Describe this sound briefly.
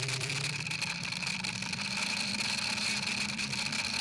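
Snowmobile engine running loudly at a steady cruising speed under a steady high whine.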